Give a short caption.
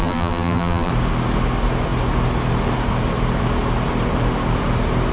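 Carrier Infinity heat pump's outdoor condenser fan running steadily with a low hum. The compressor stays off because it is failing to start.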